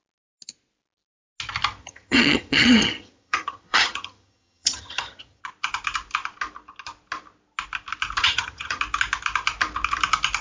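Typing on a computer keyboard. Two louder thumps come about two seconds in, then scattered keystrokes, then a fast, steady run of keystrokes from about seven and a half seconds in.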